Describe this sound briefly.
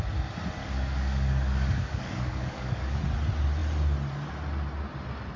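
A motor vehicle driving past in the street.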